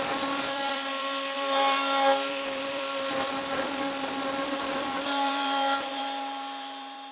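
Trim router in a router table running with its bit cutting a kerf through the MDF base of a spline jig as the jig is pushed across: a steady high whine with rough cutting noise on top. It fades over the last couple of seconds, then cuts off abruptly.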